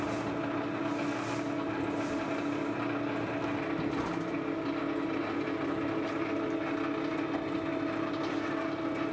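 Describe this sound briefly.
Electric rice-flour mill running loud and steady, its motor humming as it grinds soaked rice into flour.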